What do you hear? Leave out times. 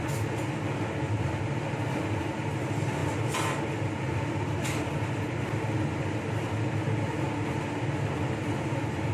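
Steady hum and rush of a clean room's air-handling blower, with a few light clicks scattered through.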